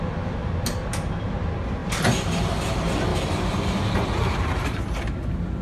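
Amtrak passenger train standing at the platform, its diesel engine running with a steady low hum. There are a few sharp clicks near the start and a knock about two seconds in.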